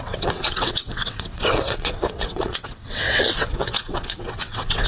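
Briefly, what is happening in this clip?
Eating sounds: sucking marrow out of cut beef bones and chewing, a dense run of many small clicks and smacks with a few longer sucking draws.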